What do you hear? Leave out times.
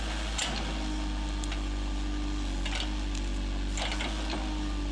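JCB Sitemaster backhoe loader's diesel engine running steadily while the backhoe bucket rips a shrub out by its roots.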